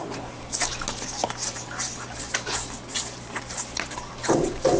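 A stack of baseball trading cards being handled and slid from one hand to the other, with soft rustles and light clicks of card edges. There is one sharp click about three and a half seconds in and a few louder shuffles near the end.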